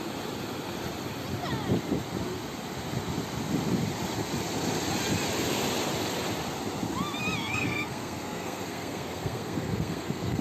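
Shallow ocean surf washing in and out around the feet at the water's edge, with waves breaking offshore.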